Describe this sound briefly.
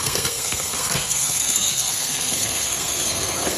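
Battery-powered counterfeit TrackMaster Charlie toy engine running along plastic track: a steady whirring hiss that grows louder as it comes closer, with a few sharp clicks.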